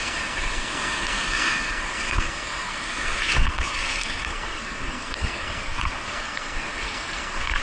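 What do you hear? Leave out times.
Sea water splashing and fizzing around a bodyboard in shallow surf, close at the water surface.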